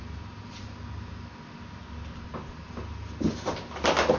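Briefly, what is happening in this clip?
Clicks and knocks from e-bikes being handled.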